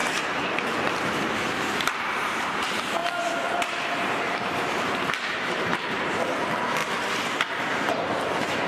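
Ice hockey skates scraping and carving on rink ice, with scattered sharp clacks of sticks and puck and occasional shouts from players.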